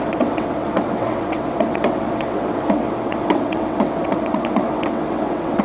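Pen stylus clicking and tapping on a tablet screen while drawing, in light, irregular clicks about two a second, over a steady low electrical hum.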